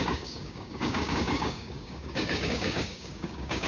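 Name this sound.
train wheels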